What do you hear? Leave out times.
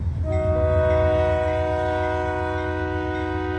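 Albany & Eastern diesel locomotive sounding its multi-chime air horn for a road crossing: a long blast, a short one, a long one.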